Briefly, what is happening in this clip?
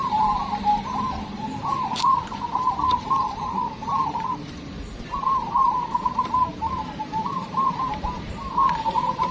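Many caged zebra doves (perkutut) cooing at once, their rolling, trilled coos overlapping into an unbroken chorus.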